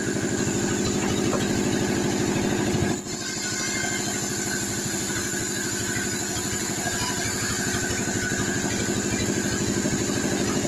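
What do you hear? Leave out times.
T 36 band sawmill running steadily while its blade cuts a sengon (albizia) log into boards, a continuous machine drone with sawing noise.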